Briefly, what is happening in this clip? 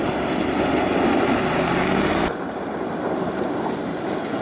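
Mercedes-Benz G-Class SUV driving down a steep loose-gravel slope, engine running and tyres crunching over the stones.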